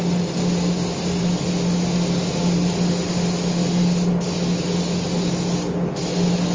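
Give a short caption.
Gravity-feed paint spray gun hissing as it sprays primer.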